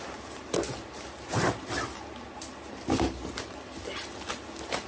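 Handling noise from a packaged item being lifted out of its parcel: several sharp knocks and bumps with rustling, the loudest about three seconds in.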